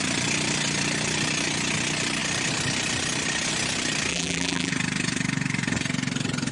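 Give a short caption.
Rabeta long-tail boat engine running steadily while the boat is under way, a constant drone.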